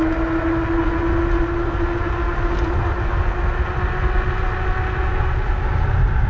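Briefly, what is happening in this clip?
RadRover 5's geared rear hub motor whining under full pedal assist (level 5), its pitch slowly rising as the bike speeds up from about 19 to 22 mph, over a steady low rumble of wind and tyres on the pavement.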